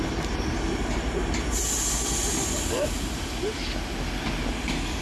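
Train moving through the station: a steady low rumble with a few faint wheel squeals, and a brief hiss starting about one and a half seconds in.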